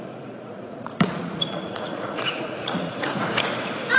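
Table tennis rally: a sharp click of the serve about a second in, then a quick, uneven run of ball hits off the paddles and bounces on the table.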